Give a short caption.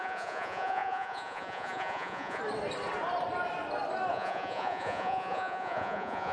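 Basketball game in an echoing gym: a ball being dribbled on the hardwood floor, mixed with people talking and calling out throughout.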